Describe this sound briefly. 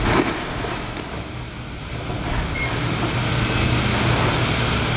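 Demolition excavator's diesel engine running steadily.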